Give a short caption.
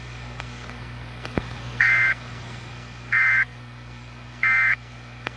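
NOAA Weather Radio SAME end-of-message code.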